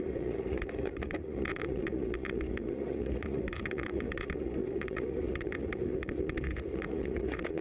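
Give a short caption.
Steady rush of wind and road noise from a road bicycle ridden at race speed.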